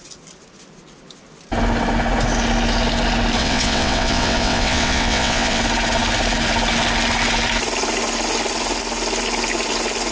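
Chicken thighs sizzling in a frying pan: a steady frying hiss with a low steady hum under it, starting suddenly about two seconds in and turning thinner and brighter about eight seconds in.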